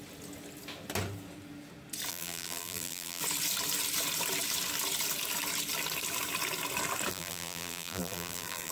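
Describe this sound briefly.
Tap water running into a stainless steel pot of rice as a hand swishes and rubs the grains to rinse them.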